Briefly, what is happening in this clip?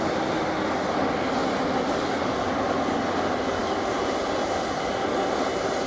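Airbus A330-300 airliner's jet engines running at taxi power as it rolls past on the taxiway: a steady rushing hiss that grows a little louder as the aircraft nears.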